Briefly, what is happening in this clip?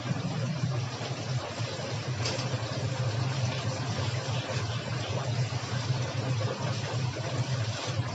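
Battered chicken frying in a commercial deep fryer, the oil sizzling steadily over a low, even mechanical hum, with a couple of faint clicks of metal tongs.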